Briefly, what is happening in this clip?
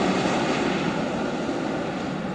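Bombardier Global Express business jet's twin rear-mounted Rolls-Royce BR710 turbofans passing on approach.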